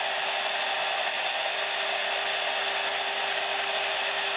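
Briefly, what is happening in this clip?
High-speed spindle of a five-axis CNC machining centre running with a steady whine while its small end mill cuts a stone block under water coolant, with an even noise of cutting beneath it.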